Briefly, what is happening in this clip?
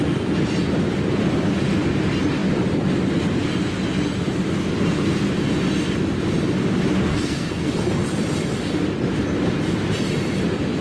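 A long freight train of railroad tank cars rolling steadily past, a continuous loud rolling noise of steel wheels on rail with repeated clacks as the wheels cross the rail joints.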